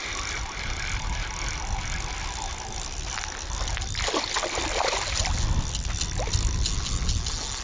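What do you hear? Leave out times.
Spinning reel being cranked to bring in a small hooked asp, with wind rumbling on the microphone.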